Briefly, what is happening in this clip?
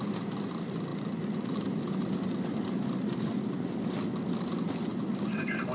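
Boeing 717 cockpit noise on the landing rollout.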